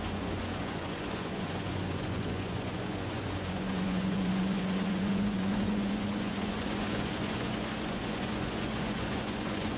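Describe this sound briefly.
Heavy rain drumming on a car's roof and windshield, heard from inside the car, with tyres hissing on the flooded road.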